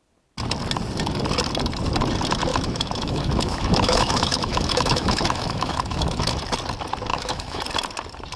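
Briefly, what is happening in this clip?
Mountain bike descending a rough dirt trail: a dense, continuous rattle of quick clicks and knocks from the bike and its tyres over the ground.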